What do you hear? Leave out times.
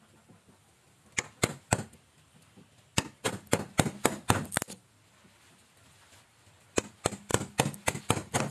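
A steel wood chisel cuts into a timber beam, splitting and splintering the grain in bursts of sharp cracks with short pauses between them.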